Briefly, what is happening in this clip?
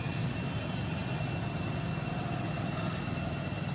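Steady loud outdoor background noise: a low rumble with a constant high-pitched drone above it, and a few short high chirps.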